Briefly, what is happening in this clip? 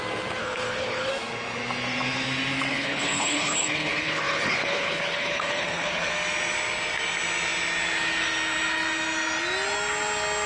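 Radio-controlled model aeroplanes flying overhead.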